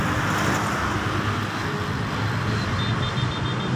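Steady roadway traffic noise from vehicles on a busy road, with a quick run of about six short high beeps about three seconds in.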